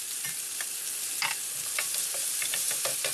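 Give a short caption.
Food sizzling in a hot pan while being stirred, with frequent clicks and scrapes of a utensil against the pan.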